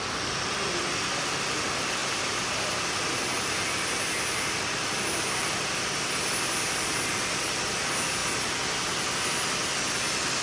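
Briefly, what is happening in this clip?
Cylinder block grinding and milling machine running.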